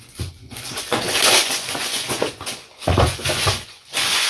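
Cardboard and paper packaging being handled while a box is unpacked: irregular rustling and crinkling, with a few soft knocks a little after the midpoint and a longer rustle near the end.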